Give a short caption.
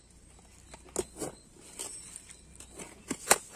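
Kitchen knife cutting through a green bell pepper on a stainless steel plate: a series of short crisp crunches and clicks as the blade goes through the skin and taps the plate.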